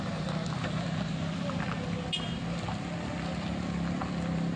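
A minivan's engine running as it drives close by, with a motorcycle engine behind it. A single short, sharp high click sounds about two and a half seconds in.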